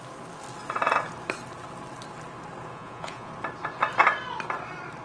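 A wooden utensil scraping pork and eggs out of a nonstick pan onto a ceramic plate, with knocks and short ringing scrapes of the pan and utensil against the plate. They come in two bursts, about half a second in and again around three and a half seconds in.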